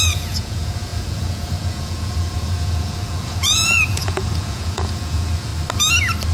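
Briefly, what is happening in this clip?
A 23-day-old Singapura kitten mewing.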